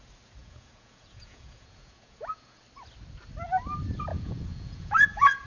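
A few short, pitched animal cries that rise and fall, starting about two and a half seconds in and loudest near the end, over a low rumble of movement.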